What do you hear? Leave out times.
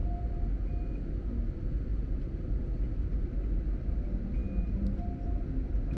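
Steady low rumble of an airliner in flight, heard from inside the cabin: engine and airflow noise with no breaks.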